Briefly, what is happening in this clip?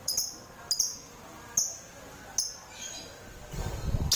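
Lovebird calling.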